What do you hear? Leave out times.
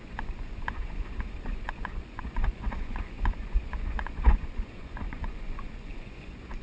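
Mountain bike rolling fast over rocky dirt singletrack: tyres crunching on dirt and stones, with constant rattling and clicking from the bike and a few louder knocks as the wheels strike rocks, over a steady low rumble.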